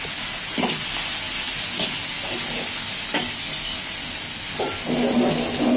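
Chicken pieces and spice paste frying faintly in an aluminium wok, stirred with a perforated metal spatula that scrapes and clicks against the pan a few times. A short low hum sounds about four and a half seconds in.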